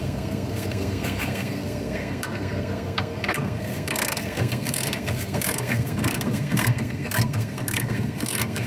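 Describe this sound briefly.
A steady mechanical hum with several fixed pitches runs throughout, like an engine or motor running.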